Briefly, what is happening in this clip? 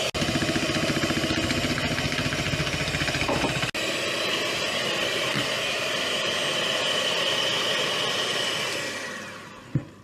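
Elif electric hand mixer whipping egg whites and sugar into a stiff meringue in a plastic bowl.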